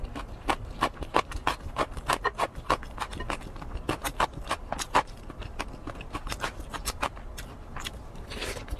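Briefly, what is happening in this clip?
Close-miked eating of soft, saucy meat: wet chewing and lip smacking in a dense run of clicks, with a spoon scraping in a glass bowl.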